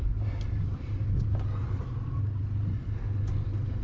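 Twin Honda outboard motors idling with a steady low hum, with a few faint clicks over it.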